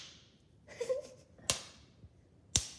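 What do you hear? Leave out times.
A small hammer striking a hard-candy lollipop sealed in a plastic zip-top bag on a tile floor, cracking the candy into pieces.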